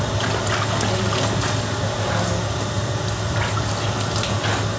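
Water squeezed from a sponge splashing and trickling down a car door panel as it is wiped over, wetting the filler-patched panel before block sanding.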